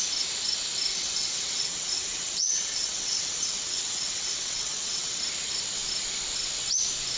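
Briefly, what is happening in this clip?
Insect chorus.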